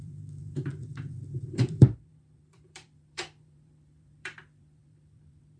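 Garrard SP25 Mk III turntable at the end of a record. A low hum comes through the speakers with a few clicks as the stylus rides the run-out groove, then a loud thump about two seconds in as the auto-return lifts the stylus off the disc and the hum cuts out. Three short mechanical clicks follow as the tonearm returns to its rest.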